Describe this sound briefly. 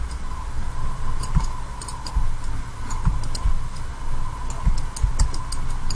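Scattered light clicks of a computer mouse and keyboard as a 3D sculpting brush is worked, holding and releasing Shift between strokes. Soft low thumps and a faint steady tone run underneath.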